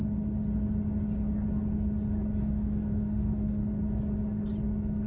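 Class 158 diesel multiple unit heard from inside the passenger saloon. The underfloor diesel engine and running gear make a steady drone, with a low rumble and a strong, even hum throughout.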